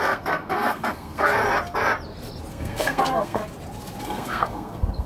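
Domestic hens clucking, a run of short calls through the first two seconds and another burst about three seconds in.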